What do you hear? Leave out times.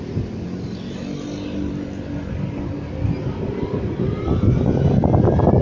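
Motorbike engine heard while riding.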